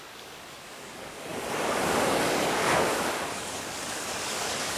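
Ocean surf: a wave swells in about two seconds in, loudest near three seconds, then settles into a steady wash.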